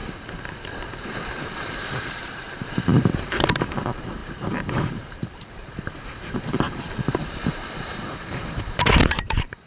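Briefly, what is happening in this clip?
Small waves washing and splashing against jetty rocks, with wind on the microphone.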